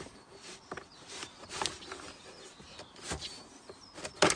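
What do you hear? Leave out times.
Irregular plastic clicks, knocks and rustles of a Zafira Tourer's glovebox and footwell trim being handled, on the way to the cabin pollen filter.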